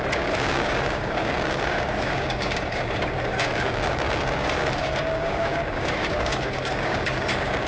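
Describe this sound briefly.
Rally car engine running hard at high revs, heard from inside the cabin, with loose gravel clattering against the underside in many quick ticks.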